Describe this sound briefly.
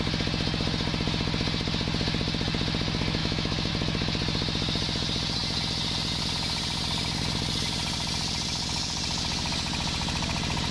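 Table-mounted circular saw ripping a sengon (albizia) log lengthwise. The spinning blade makes a loud, steady cutting noise over the constant drone of the machine driving it.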